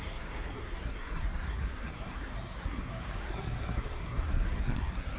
Tamsui District, New Taipei City - Take a walk
Walking along the track beside the MRT, Take a walk, Bicycle voice, MRT trains
Please turn up the volume a little. Binaural recordings, Sony PCM D100+ Soundman OKM II
New Taipei City, Taiwan, 5 April 2014, 18:31